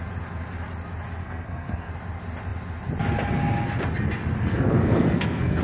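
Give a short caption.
Freight train moving slowly, its wagons rumbling and clattering over the rails.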